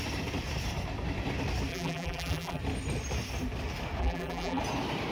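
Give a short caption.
Diesel-hauled passenger train passing close by, its coach wheels clicking over the rail joints.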